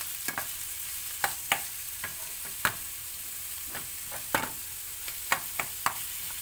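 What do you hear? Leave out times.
Tulya clams, onion and celery sizzling in a frying pan while a metal spoon stirs them.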